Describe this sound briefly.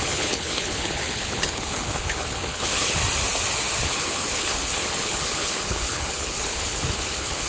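Beef strips and broccoli sizzling on a Blackstone flat-top griddle: a steady frying hiss, with the sharp scrape and tap of a metal spatula turning the food now and then.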